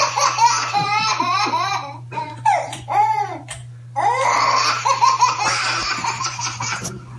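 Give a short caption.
A baby laughing hard, in repeated bursts of high-pitched belly laughs with short breaks for breath.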